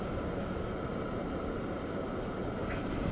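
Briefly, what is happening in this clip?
Steady rumble of strong storm wind buffeting the microphone, with a few soft thumps.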